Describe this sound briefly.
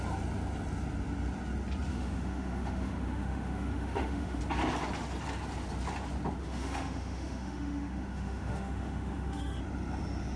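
Heavy diesel engines of a Caterpillar hydraulic excavator and dump trucks running steadily.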